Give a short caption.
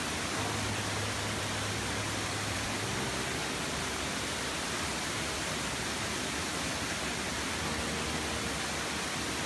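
Waterfall: water pouring down a tiered rock cascade close by in a steady, even rush.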